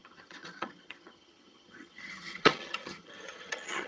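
Steel wrench tightening a steel AN hose-end fitting onto a stainless-braided PTFE hose held in a vise: faint scattered metal clicks and scrapes as the fitting is cranked down, with one sharper click a little before three seconds in.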